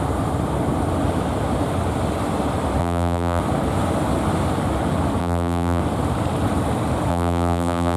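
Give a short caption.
Fishing boat engines running steadily, mixed with the wash of surf.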